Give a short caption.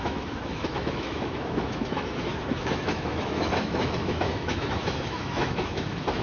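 Freight train cars rolling past, their steel wheels clicking steadily over the rail joints with a heavy rumble.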